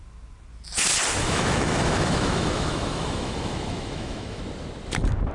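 Estes B6-4 black-powder model rocket motor igniting with a sudden loud blast about half a second in, heard from a camera riding on the rocket. It is followed by a long rushing hiss of exhaust and airflow that slowly fades as the rocket climbs, and a single sharp crack about four and a half seconds in.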